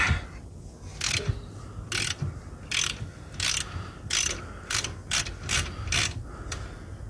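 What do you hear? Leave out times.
Hand ratchet on a 14 mm hex socket undoing the rear differential drain plug.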